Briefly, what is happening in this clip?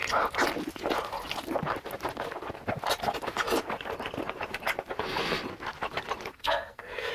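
Close-miked mukbang eating: a man slurping black bean noodles and chewing with a full mouth, making a dense run of irregular wet clicks and smacks.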